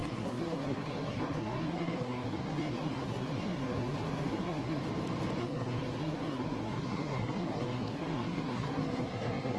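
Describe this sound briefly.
Inside a KiHa 110 series diesel railcar running at speed: steady engine drone and wheel-on-rail rumble.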